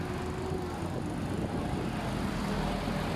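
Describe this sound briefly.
Street traffic noise: a steady rumble and hiss of motor vehicles passing on the road.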